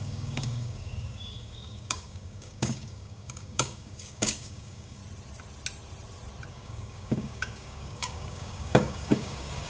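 Light, sharp clicks and small scrapes, about a dozen spread out at irregular intervals, as a thin metal pick works at and pries the plastic end cap of a Xiaomi Mi 10000mAh power bank.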